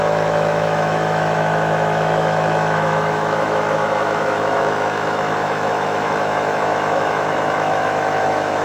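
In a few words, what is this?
compressor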